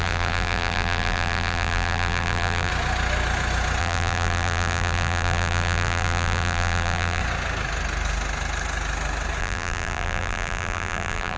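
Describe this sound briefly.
Diesel engine of an Escorts Hydra 14 mobile crane running steadily.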